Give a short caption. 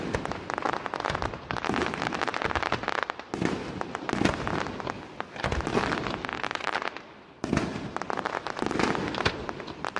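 Aerial fireworks shells bursting in rapid succession: a continuous barrage of bangs and crackling.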